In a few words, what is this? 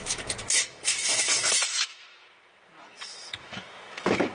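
tape measure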